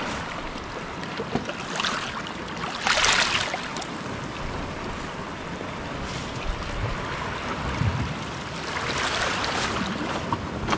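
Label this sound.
waves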